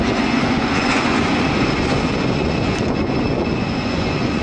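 Steady jet aircraft noise carrying across the airport apron: a low rumble with a thin, even high whine, unchanging throughout.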